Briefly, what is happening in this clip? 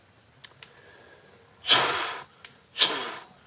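Crickets chirping steadily in the background. A person blows out sharp puffs of breath.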